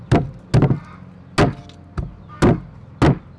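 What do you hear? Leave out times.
Cleaver chopping raw chicken on a thick round wooden chopping block.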